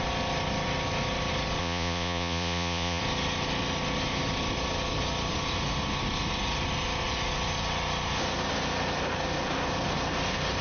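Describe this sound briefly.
An engine running steadily under a hiss of spraying water while the truck is washed, broken by a few abrupt cuts.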